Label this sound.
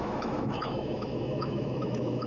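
turn signal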